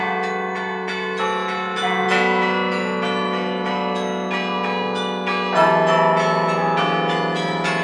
Lieu-dit Les Pres Du Roy, Le Quesnoy, France - Le Quesnoy - Carillon
Le Quesnoy - Carillon
Maitre Carillonneur : Mr Charles Dairay
France métropolitaine, France